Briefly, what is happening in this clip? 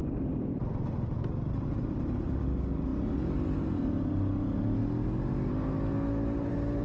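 Small scooter engine running under way, heard up close.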